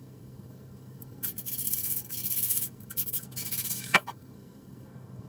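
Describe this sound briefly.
Aerosol spray can hissing in two bursts.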